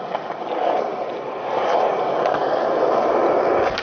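Skateboard wheels rolling over a rough, worn tennis-court surface, the rolling noise building as the skater speeds toward a ledge. A few sharp clacks of the board cut through, the loudest near the end.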